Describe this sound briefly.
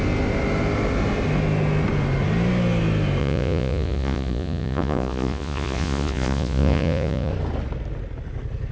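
Motorcycle engine running on the road, its pitch rising and falling as the rider works the throttle and gears.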